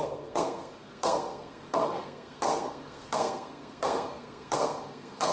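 A leather cricket ball bounced over and over on the face of an SS Master 7000 Grade 2 English willow bat: nine sharp knocks, about one and a half a second, each ringing out briefly. This 'ping' is the bat's rebound being tested.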